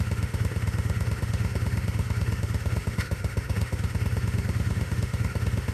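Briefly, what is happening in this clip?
Homemade 998 cc Royal Enfield V-twin motorcycle engine kick-started, firing at once and settling into a steady idle.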